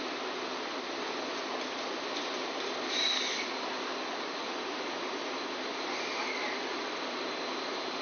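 JNR Class D51 steam locomotive standing with a steady hiss of steam, and a short shrill whistle about three seconds in.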